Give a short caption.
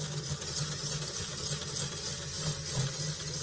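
All-metal model turbofan engine's motor-driven fan spinning fast when throttled up: a steady rush of moving air with an irregular crunchy rattle and a few louder ticks, which comes from fan blades that fit together loosely, not from real grinding in the ball bearings.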